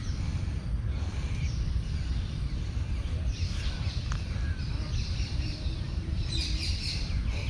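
Outdoor birds chirping and calling in many short notes, busier in the second half, over a steady low rumble.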